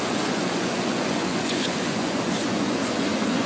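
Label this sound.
ocean surf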